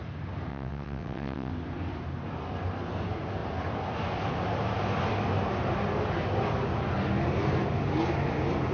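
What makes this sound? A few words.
race cars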